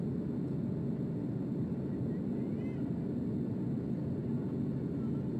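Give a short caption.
Airliner cabin noise: a steady, loud rumble of jet engines and airflow heard from inside the passenger cabin.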